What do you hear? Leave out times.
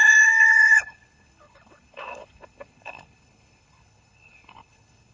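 Chickens squawking and clucking.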